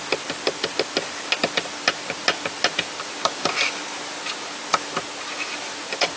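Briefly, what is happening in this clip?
Irregular, sharp clicks of the control buttons being pressed to scroll and enter values on a Toyota Innova Crysta's multi-information display. A few clicks are much louder than the rest, and a faint steady hum runs underneath.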